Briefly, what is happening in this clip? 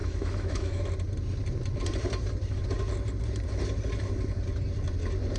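Off-road vehicle engine running steadily as it drives up a rutted dirt trail, with scattered knocks and rattles over the bumps.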